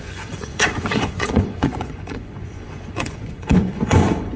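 Light clicks and knocks of a screwdriver and hands working on the plastic door hinge and mirror mount of a children's ride-on toy car, with two louder, sharp knocks in quick succession near the end.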